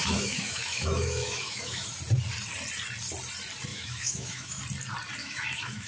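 Water poured from a jug into a wok of hot frying masala, which sizzles as a spatula stirs it, with a single knock against the pan about two seconds in.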